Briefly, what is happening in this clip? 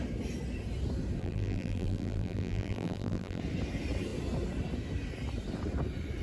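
Freight train's double-stack container well cars rolling past close by: a steady heavy rumble of steel wheels on rail, with a faint high wheel squeal above it.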